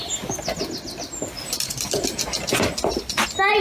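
A small bird chirping, a quick run of high notes in the first second and a half. A few light clicks follow, and a child's voice comes in near the end.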